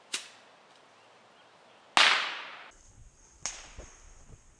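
Bottle rockets bursting: three sharp cracks, the loudest about two seconds in with a short echoing tail.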